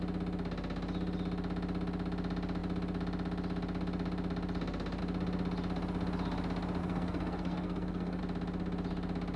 Kalamaja, Tallinn, Estonia - Vibrating window
Kitchen window suddenly started to vibrate by itself..
8 May 2015